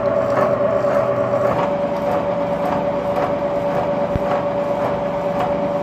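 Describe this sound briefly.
Bridgeport-type milling machine running a disc cutter through spline recesses in a motorbike shaft.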